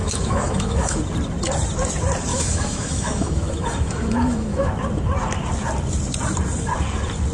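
Close-miked mukbang eating sounds: people chewing and smacking as they eat rice and curried meat by hand, a stream of small wet clicks, with two sharp clicks in the first second or so.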